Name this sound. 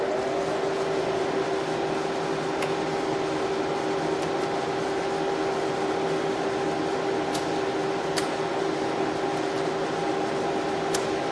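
computer fan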